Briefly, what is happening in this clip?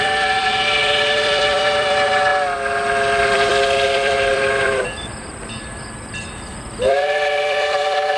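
Steam whistle of an Iowa Interstate QJ 2-10-2 steam locomotive, sounding a chord of several notes at once in a series of long blasts with two quick short blasts in between.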